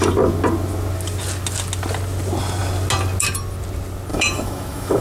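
Scattered sharp metallic clinks as a Milwaukee M18 FUEL 3/8-inch impact wrench and its socket work on the brake caliper bracket bolts, a few over several seconds, the loudest about three and a half seconds in, over a low steady hum.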